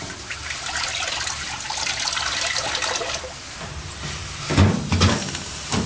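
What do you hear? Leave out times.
Water poured from an enamel kettle into a hot pan on the stove, hissing and sizzling loudly as it hits.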